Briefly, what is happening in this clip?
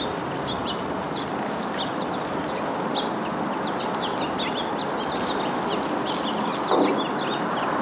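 Small backyard songbirds chirping: many short, high calls scattered throughout over a steady outdoor background noise, with a few louder short knocks.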